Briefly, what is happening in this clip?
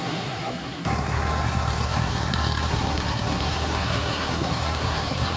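Small boat engine running steadily over waves washing onto the beach.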